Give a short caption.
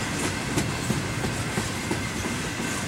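Double-stack intermodal well cars rolling past: the steady rumble and clickety-clack of steel wheels on the rails.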